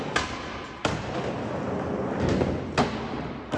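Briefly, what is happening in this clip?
Skateboard wheels rolling on a smooth concrete floor, broken by several sharp clacks of the board popping and landing.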